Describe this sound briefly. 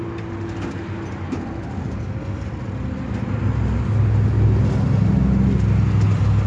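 Street traffic noise.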